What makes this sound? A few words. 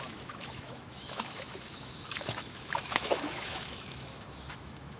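fish splashing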